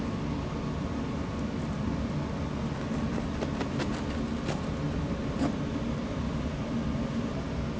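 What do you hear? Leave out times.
Steady low hum of kitchen machinery.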